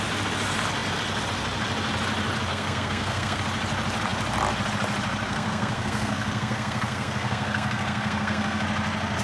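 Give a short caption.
Diesel engine of a semi tractor running at low speed as the tractor-trailer backs into a dock, growing slowly louder as it comes closer.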